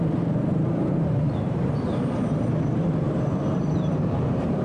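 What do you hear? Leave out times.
Steady, loud city street traffic, with motor scooter engines passing close by.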